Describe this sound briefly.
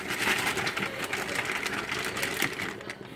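Mixed vegetables (peas, corn and diced carrot) tipped from a plastic bag into a steel pot: the bag crinkles and the pieces clatter in a rapid stream of small clicks.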